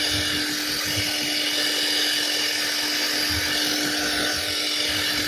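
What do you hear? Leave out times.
CNC router spindle running steadily at high speed as its carving bit cuts relief patterns into a wooden panel: an even high whine over a steady hum.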